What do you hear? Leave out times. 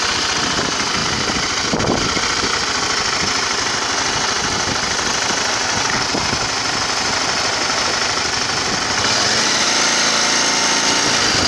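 Motorcycle engine running quietly and steadily.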